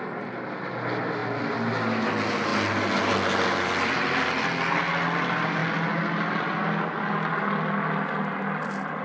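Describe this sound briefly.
Avro Lancaster bomber's four Rolls-Royce Merlin piston engines as it flies low overhead.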